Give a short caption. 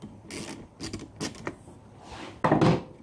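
Socket wrench on an extension bar undoing bolts and the plastic gear-selector housing being handled: irregular metal clicks and knocks.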